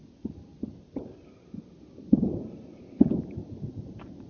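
Scattered distant bangs of New Year celebration, each a dull thud with a short rolling echo: about five reports at uneven intervals, the two loudest a little over two and three seconds in.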